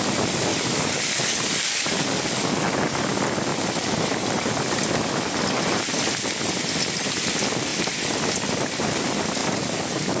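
Steady rushing noise of a storm: wind and heavy rain, with wind buffeting the microphone.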